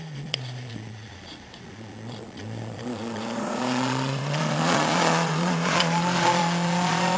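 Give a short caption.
Rally car engines at full throttle on a gravel stage, one car after another, a VW Golf II first: each engine revs up and drops back with gear changes and lifts through the corner.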